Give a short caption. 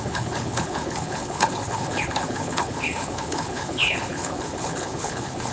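A steel blade clamped in a sharpening jig being stroked back and forth on an extra-fine diamond stone: a steady rhythmic rasping of metal on the diamond plate, the final honing stage that raises a fine wire edge.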